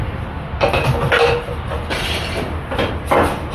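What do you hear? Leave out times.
Pieces of wood and split kindling being handled and set down on a steel workbench: a series of sharp wooden knocks and clatters.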